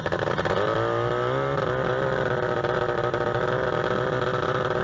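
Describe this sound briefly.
A 45 hp two-stroke boat engine running hard at high revs, its pitch swinging down and back up several times.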